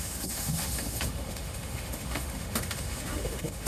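Spinning reel cranked against a hooked fish, with a few sharp irregular clicks over a steady low rumble of boat and wind noise.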